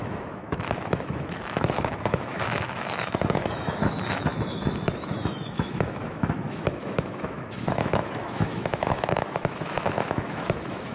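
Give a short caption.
Many aerial fireworks going off at once: a dense, unbroken barrage of bangs and crackling.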